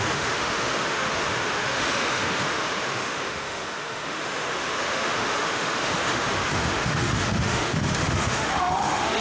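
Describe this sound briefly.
Rain pouring down on the riding hall's sheet-metal roof, a steady hiss.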